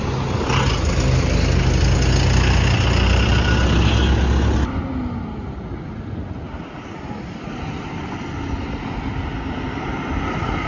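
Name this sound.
truck traffic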